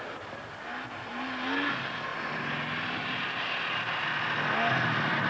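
Two-stroke snowmobile engines revving and running, with the engine note rising and falling about a second in, then a sled getting steadily louder as it comes closer near the end.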